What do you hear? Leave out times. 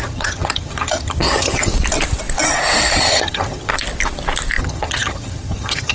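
Close-miked eating of loaded chicken fries by hand: bites, crunching and chewing, with many small sharp mouth clicks throughout.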